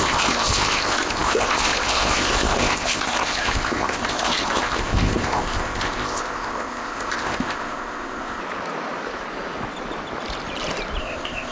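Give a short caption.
River water running.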